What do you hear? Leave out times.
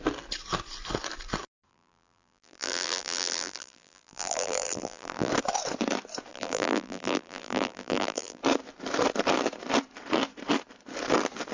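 Close-miked crunching of hard ice being bitten and chewed, dense rapid crunches.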